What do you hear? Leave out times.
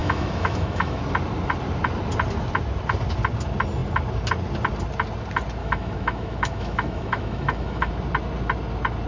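Semi-truck cab noise while cruising on a highway: a steady running rumble of engine and road.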